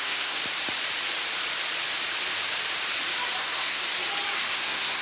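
Steady rush of a 50-foot waterfall, an even hiss with no change, with two faint clicks about half a second in.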